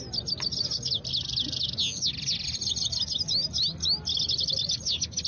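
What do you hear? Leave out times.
Two caged canaries singing against each other.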